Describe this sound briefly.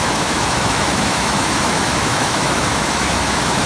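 Steady rush of the South Fork Snoqualmie River's white-water rapids pouring over rocks, the river running high in flood after heavy rain.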